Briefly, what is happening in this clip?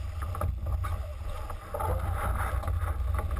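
Wind buffeting the microphone of a camera mounted on a J/80 sailboat, over water rushing and splashing along the heeled hull under sail.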